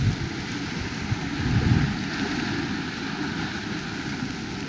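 Wind buffeting the handheld camera's microphone: a steady rush with low, rumbling gusts at the start and again about two seconds in.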